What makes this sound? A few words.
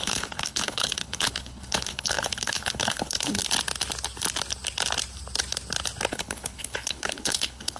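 rustling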